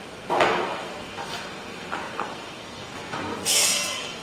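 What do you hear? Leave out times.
Kitchen knife cutting a raw potato into batonnet sticks on a plastic chopping board.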